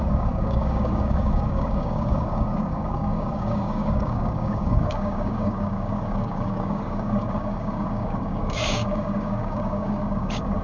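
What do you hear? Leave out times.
Yamaha outboard motor running steadily at low speed, an engine the skipper says is running hot in the warm water and not idling well.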